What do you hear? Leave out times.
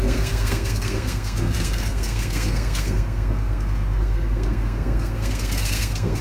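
Inside the carriage of an ES2G "Lastochka" electric multiple unit on the move: a steady low rumble with occasional clicks and knocks from the running gear.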